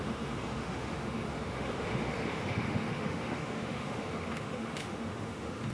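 Steady low hum of a car driving slowly, heard from inside the cabin: engine and tyre noise, with a couple of faint clicks near the end.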